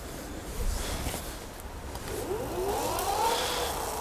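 Varun Sleeper-S e-bike's 250 W motor whining as the throttle spins the wheel up with no load, the pitch rising for about a second and then levelling off near top speed with the speed limit now unlocked.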